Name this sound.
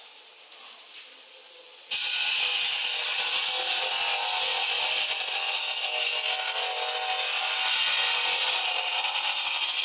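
gas jet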